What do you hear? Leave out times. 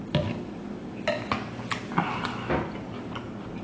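Drinking from a glass of milk and chewing, with a few short clinks and knocks of the glass being handled.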